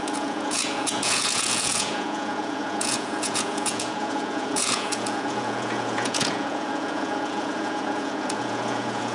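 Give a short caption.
Stick-welding arc crackling and sputtering with a 7018 rod.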